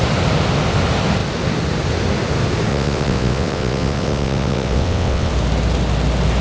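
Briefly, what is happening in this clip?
Steady rushing noise of wind on the microphone mixed with ocean surf, with a gusty low rumble underneath.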